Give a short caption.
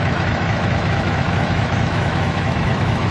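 Heavy truck engine idling steadily, a constant low rumble.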